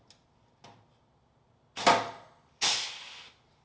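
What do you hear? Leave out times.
Pneumatic pop-rivet puller setting blind rivets in an aluminium fuselage skin: a few light clicks.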